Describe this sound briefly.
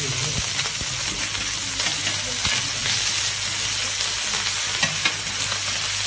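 Rows of köfte frying on a hot flat griddle with a steady sizzle of spitting fat.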